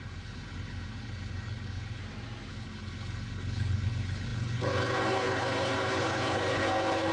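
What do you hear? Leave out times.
CSX diesel locomotive approaching.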